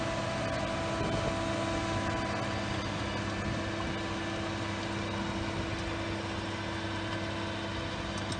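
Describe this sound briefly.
Same Audax 220 tractor's diesel engine running steadily at constant speed while it pulls a power harrow through dry soil.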